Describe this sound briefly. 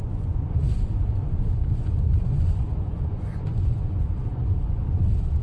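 Steady low rumble of a car's tyres and engine on a highway, heard inside the cabin while driving.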